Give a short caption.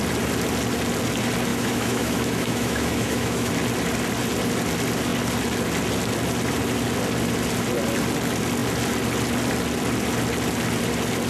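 A steady low engine hum under an even hiss.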